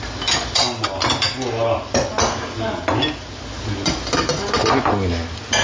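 Cookware clatter: a ladle clinking and scraping in a pot of soup, and the pot's lid knocking as it is lifted off and set back on, a quick string of sharp clicks and knocks.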